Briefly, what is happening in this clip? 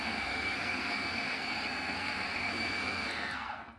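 Bosch food processor motor running loudly with a steady whine as it blends raw fish, potato and spices into fish-cake mince.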